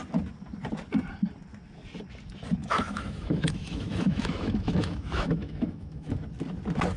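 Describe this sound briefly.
A SumoSprings insert being pressed by hand onto a van's front coil spring.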